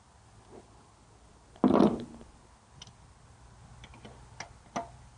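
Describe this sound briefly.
Hand tools and a spark plug being handled over the engine during a spark plug change.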